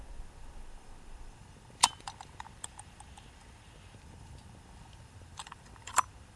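Clicks and small taps from a candle lantern being handled: one sharp click about one and a half seconds in, a quick run of lighter clicks after it, then a few more ending in another sharp click near the end.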